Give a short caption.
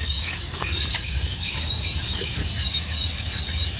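Night-time chorus of crickets chirring steadily: a continuous high trill with a fainter, higher pulsing band above it.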